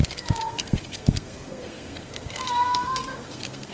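A few soft knocks in the first second and a half, then a faint, distant voice about halfway through.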